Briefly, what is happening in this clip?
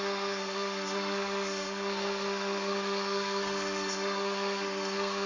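Belt grinder running with nothing on the belt.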